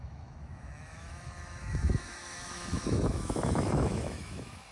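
Propeller of a Titan Cobra VTOL fixed-wing drone flying past overhead, a thin whine whose pitch sweeps downward as it passes. Wind buffets the microphone, loudest around the middle.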